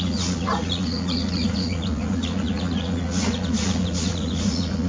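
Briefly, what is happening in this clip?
Domestic chicks peeping over and over in quick, high, falling notes while they peck at food, over a steady low buzz.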